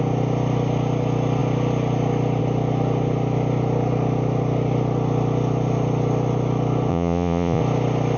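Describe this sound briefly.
13-horsepower engine of a high-pressure washer running steadily at constant speed, an even, unbroken hum.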